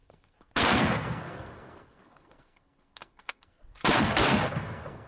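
Heavy big-game double rifles firing at a charging wounded buffalo: one shot about a second in, then two shots in quick succession about four seconds in, each echoing away for over a second. Faint metallic clicks from the rifles come between the shots.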